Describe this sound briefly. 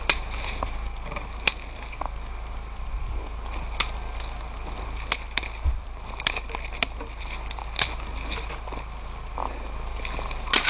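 A person running through grass and forest undergrowth with a body-worn camera: rustling of vegetation and footfalls under a low rumble of handling noise.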